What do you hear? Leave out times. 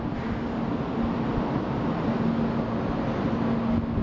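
JR Kyushu 800 series Shinkansen train running in alongside the platform and slowing to a stop: a steady rushing noise with a steady low hum.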